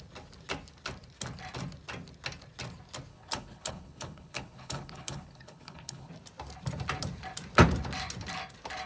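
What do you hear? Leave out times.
Boat trailer tongue jack being hand-cranked.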